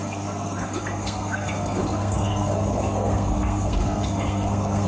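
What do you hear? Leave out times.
Aquarium water dripping and trickling in small scattered ticks over a steady low hum from the tank's pump.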